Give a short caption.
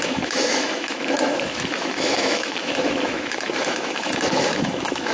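Mountain bike rolling fast down a loose gravel and stone trail: tyres crunching over the stones, with a constant rattle and clatter of the chain and frame over the bumps.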